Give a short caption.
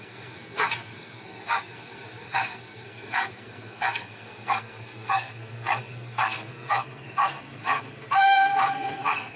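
Steam exhaust chuffs from the DCC sound decoder of an O gauge model steam locomotive.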